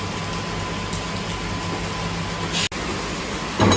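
Steady low hum of workshop machinery, then near the end a short, loud burst of air hiss with a clunk from a motorcycle tyre-changing machine, as its pneumatic clamp grips the wheel on the turntable.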